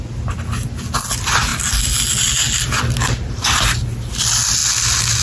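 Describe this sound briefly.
Adhesive silk-screen stencil being peeled off a cotton flour sack towel: faint crackling, tearing sounds in several short bouts.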